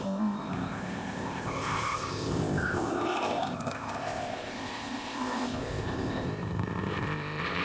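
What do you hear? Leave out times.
Sports car engines and exhausts revving hard under acceleration: the engine pitch climbs again and again and drops back at each gear change, with a few sharp cracks and a whoosh as cars pass.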